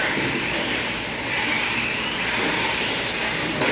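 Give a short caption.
Several RC stadium trucks running laps on a dirt track, their motors whining up and down in pitch as they accelerate and slow, over a steady hiss of running gear and tyres on the dirt.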